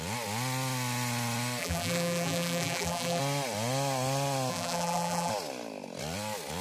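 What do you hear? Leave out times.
Stihl MS 382 two-stroke chainsaw cutting through a mahogany trunk at full throttle during the felling back cut, its engine pitch dipping and recovering over and over as the chain bogs in the wood.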